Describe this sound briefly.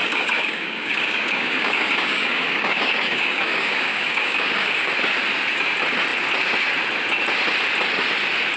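Freight train of tank wagons rolling past behind an ET22 electric locomotive.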